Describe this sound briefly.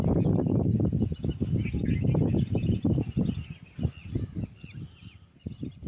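Birds chirping and calling throughout, under loud low rumbling noise that comes in bursts.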